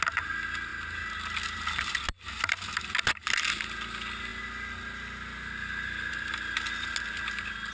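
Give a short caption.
An ATV's engine running steadily as it rides a snowy trail.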